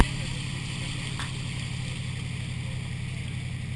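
Inboard engine of a Hacker-Craft wooden runabout running steadily under way, with the rush of water and wind along the hull. One sharp knock about a quarter second in.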